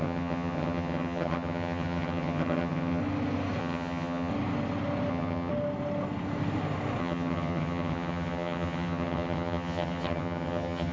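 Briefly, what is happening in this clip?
Volvo EC210B excavator's diesel engine working under load.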